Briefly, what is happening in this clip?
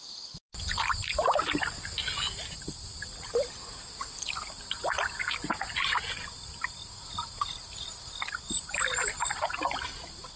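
Canoe paddles dipping and splashing in calm water.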